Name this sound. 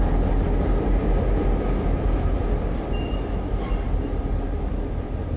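train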